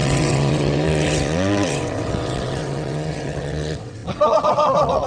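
A vehicle engine running steadily, its pitch dipping briefly about one and a half seconds in, then a louder, wavering, pitch-bending sound near the end.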